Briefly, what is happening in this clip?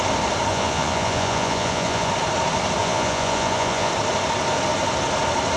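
Heavy vehicle engines idling in a steady drone.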